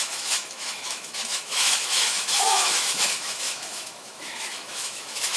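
Irregular scuffs and rubs of bodies grappling on a trampoline mat, with the trampoline giving under them; the loudest stroke comes a little before the middle.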